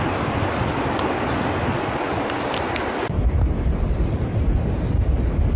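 Forest ambience: repeated short, high-pitched chirps over a steady hiss. About three seconds in, the sound changes abruptly: the hiss drops away and an uneven low rumble comes in under the chirps.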